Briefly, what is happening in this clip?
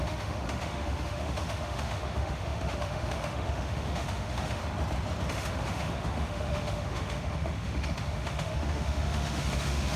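D19E diesel-electric locomotive approaching with a low rumble that grows louder.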